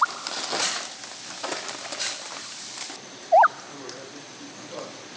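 Short high squeaks that rise in pitch: two quick ones right at the start and another quick pair about three and a half seconds in. Between them is faint clatter from handling food and packaging.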